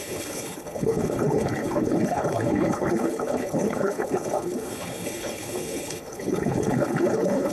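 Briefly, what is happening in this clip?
A scuba diver's regulator breathing underwater.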